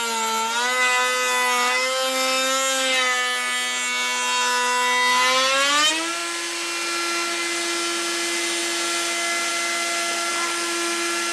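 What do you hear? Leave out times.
Table-mounted router cutting a raised door panel, its whine pulled lower and wavering while the panel is fed across the bit.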